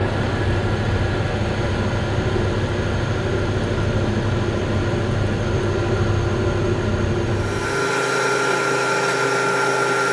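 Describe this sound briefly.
Metal lathe running under power feed while single-point cutting an 8 TPI thread along a long shaft.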